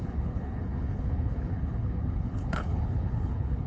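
A sharp clack of an Evzone guard's heavy ceremonial shoe striking the marble pavement, a little after halfway, with a softer tap just before it, over a low steady rumble.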